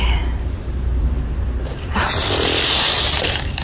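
A woman's long, breathy sigh of frustration starting about two seconds in, followed by a couple of faint clicks.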